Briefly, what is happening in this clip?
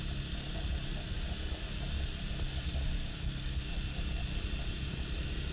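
Riding noise from a Suzuki Shooter FV110 underbone motorcycle under way: a steady low wind rush on the camera's microphone over the small single-cylinder engine, with a couple of brief knocks.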